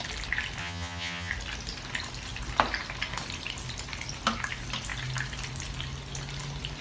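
Hot oil sizzling and crackling as green-masala-coated mutton chops deep-fry in a pan, with a few sharp clicks of a metal slotted spoon as more pieces are lowered into the oil.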